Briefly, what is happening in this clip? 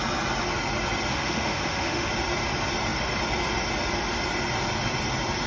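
Hand-held propane torch burning steadily, its flame held on an aluminum joint to heat it for brazing.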